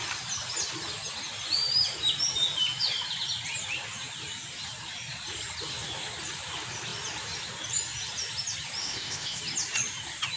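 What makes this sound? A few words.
bird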